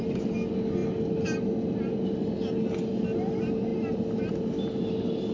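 Jet airliner cabin noise while taxiing: a steady engine hum carrying one constant tone, heard from inside the cabin, with faint voices under it.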